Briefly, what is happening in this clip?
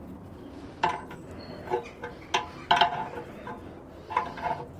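A steel spanner clinking on a brass fitting as a threaded blank plug is screwed into a steam boiler.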